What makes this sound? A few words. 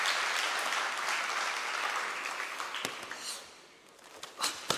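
crowd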